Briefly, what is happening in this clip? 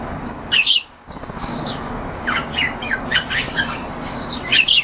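Common starling singing.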